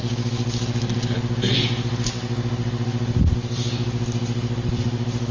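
Steady electrical hum at about 120 Hz with evenly spaced overtones, unchanging in pitch: mains buzz in the sound system. A few soft rustles and a low knock about three seconds in, as pages are handled at the lectern.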